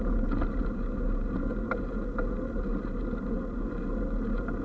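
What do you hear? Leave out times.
Hybrid eBike riding along a gravel-surfaced towpath: a steady rumble of tyres on the gravel.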